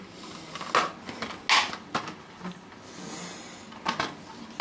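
Clear plastic Blu-ray case being handled and closed: a series of sharp plastic clicks and snaps, the loudest a little under two seconds in, with a quick cluster of clicks near the end.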